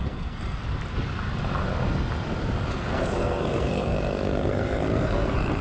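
Wind buffeting the microphone and road rumble from a moving two-wheeler on the road. About halfway through, a steady engine note joins in.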